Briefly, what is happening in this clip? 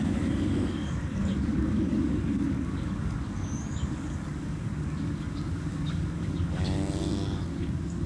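Small birds chirping now and then over a steady low rumble.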